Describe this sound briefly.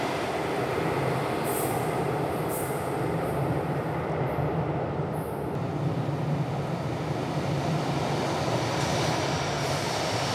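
São Paulo Metro trains at an underground platform: a train pulls out with its traction motors whining upward in pitch.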